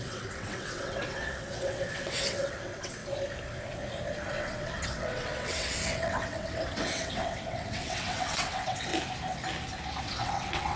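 A person eating rice and fish curry by hand: fingers mixing rice on a steel plate, then chewing and mouth sounds, with a few sharp clicks, the loudest about eight and a half seconds in.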